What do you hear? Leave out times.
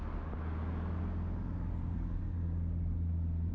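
Car engine pulling through the gears.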